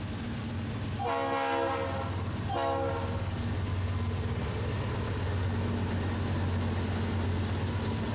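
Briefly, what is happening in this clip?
N scale model diesel locomotive's DCC sound decoder playing a recorded GE C44-9W diesel engine.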